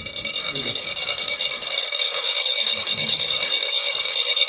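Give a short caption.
Chak-pur, the long metal sand-pouring funnel used for Tibetan sand mandalas, rasped with a rod so the coloured sand trickles out.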